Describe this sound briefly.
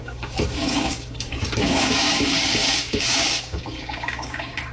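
Kohler Darfield urinal flushing through its flush valve.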